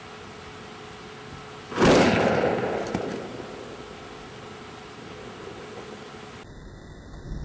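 A single sudden loud bang about two seconds in, dying away over a second or so, over a steady low hiss. Near the end a rushing noise swells up sharply.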